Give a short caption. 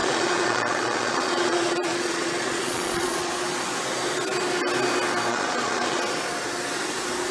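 Hoover Elite upright vacuum cleaner running on carpet, its motor freshly fitted with new bearings, with a steady hum at one pitch over the rush of air. It swells and eases slightly as it is pushed back and forth.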